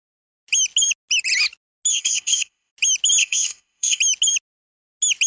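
High-pitched chirping squeaks in quick runs of two to five identical notes, each run separated by a short silence and repeating steadily.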